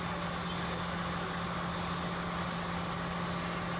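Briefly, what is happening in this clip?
A fire engine's engine runs steadily with a constant low hum.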